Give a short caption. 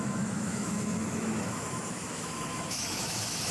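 Wheel loader working gravel: its diesel engine runs hard, rising and falling under load as it scoops and lifts, with gravel pouring from the bucket into a dump truck. A reversing alarm beeps in several stretches.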